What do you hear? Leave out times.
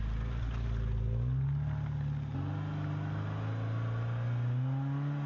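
Suzuki Sidekick's four-cylinder engine working hard in four-wheel-drive low range, its revs rising and falling over and over as it tries to climb a steep, muddy incline it struggles to get up.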